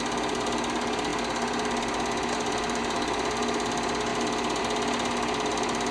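Film projector running: a steady, fast mechanical clatter with a constant hum underneath.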